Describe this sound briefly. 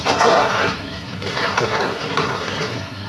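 A slotted metal spatula scraping and stirring thick moong dal halwa around a metal kadhai, with a faint sizzle of the halwa roasting in ghee.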